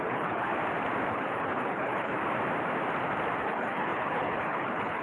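Steady rush of a shallow river running over rocks, an even hiss with no splashes standing out.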